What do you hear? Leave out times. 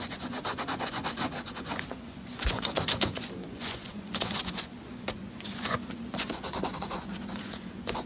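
A crayon scratching over sketchbook paper in runs of quick shading strokes, with short pauses between them. A faint steady low hum runs underneath.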